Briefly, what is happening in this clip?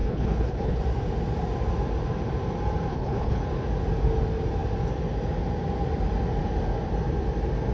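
Inside a Washington Metrorail Silver Line railcar.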